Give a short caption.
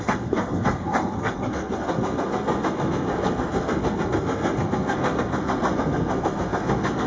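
Steam locomotive exhaust beats at the head of the train, a fast, even chuffing heard from an open carriage window.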